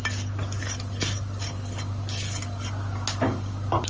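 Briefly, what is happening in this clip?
Silicone spatula scraping and tapping spices off a plate into a glass bowl: faint, scattered light clicks and scrapes of utensil on dishware over a steady low hum.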